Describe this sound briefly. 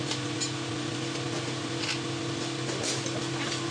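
Light metallic clinks of hand tools and metal parts being handled, scattered through a steady low machine hum.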